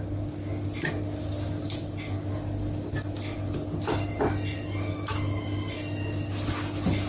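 Pieces of raw lamb set by hand into an oiled stainless steel pressure cooker pot, giving a few faint, soft knocks against the steel, over a steady low hum.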